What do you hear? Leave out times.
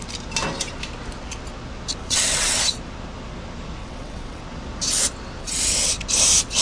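Aerosol carb and choke cleaner sprayed through its straw in about seven short hissing bursts.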